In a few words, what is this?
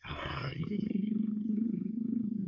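leopard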